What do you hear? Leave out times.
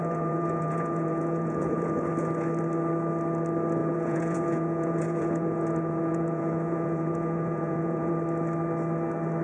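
Airbus A320 cabin noise during taxi: a steady jet-engine drone with several held tones under it, holding level without spooling up, with a few faint ticks.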